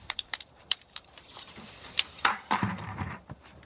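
Sharp plastic clicks and crackles as a water bottle filled with liquid nitrogen is capped and handled. About two and a half seconds in, a louder crunch and knocks follow as a plastic bucket is set down over the bottle, with scuffing steps.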